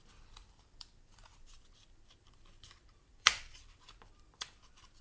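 Small plastic clicks and scrapes from a headphone ear cup being worked on by hand as the driver capsule is loosened from its clip-in holes, with one sharp, louder click about three and a half seconds in and a smaller one about a second later.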